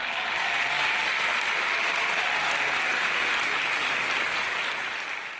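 Opera house audience applauding: dense, steady clapping that fades out near the end.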